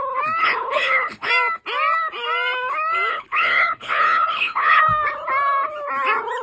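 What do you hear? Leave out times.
French bulldog puppies yapping.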